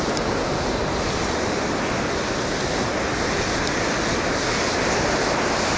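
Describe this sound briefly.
Ocean surf breaking and washing up on a sandy beach, a steady wash of noise, with wind buffeting the microphone.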